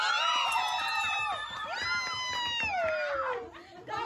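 Children shrieking excitedly in two long, high-pitched cries, the second sliding down in pitch near the end.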